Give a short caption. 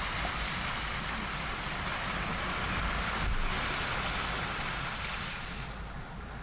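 Car tyres ploughing through shallow floodwater.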